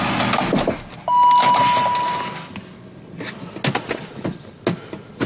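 BMW 525i's M54 straight-six idling, now running on two newly replaced ignition coils that cured a misfire on cylinders 2 and 4; a sharp click comes just under half a second in and the engine hum dies away. About a second in, a single dashboard chime tone sounds and fades, followed by a few light clicks and rattles.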